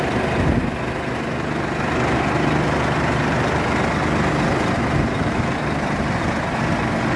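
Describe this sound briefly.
Scania R480 8x4 tipper truck's diesel engine idling steadily.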